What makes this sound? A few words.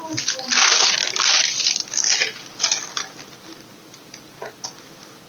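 paper rustling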